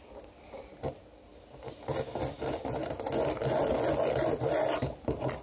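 Spoon stirring and scraping a bowl of glue and sand as Tide laundry detergent is mixed in to activate the slime, starting about two seconds in, with a single knock about a second in.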